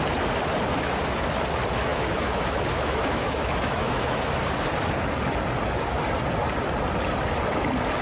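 Creek water flowing steadily around logs and a makeshift board platform, an even rushing with no pauses.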